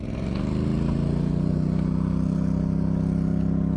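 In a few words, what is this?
boat engine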